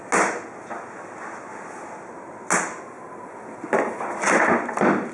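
A solar panel being handled in its cardboard box: two sharp knocks as the panel frame bumps, the second leaving a faint ring, then a run of scraping and rustling from the cardboard and foam packing.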